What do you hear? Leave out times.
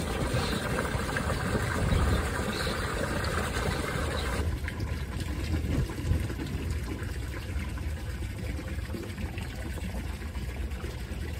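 Steady trickling and splashing of running water from a backyard pond fountain.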